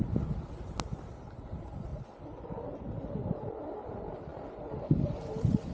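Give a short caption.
Wind buffeting the microphone while skiing downhill, mixed with the hiss and scrape of skis sliding on groomed snow, rising and falling in gusts.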